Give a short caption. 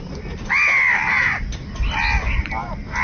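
A flock of house crows cawing harshly, many short calls overlapping in quick runs, as they squabble over food.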